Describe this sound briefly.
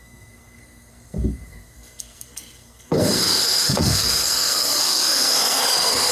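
Air-acetylene torch with a number 3 tip.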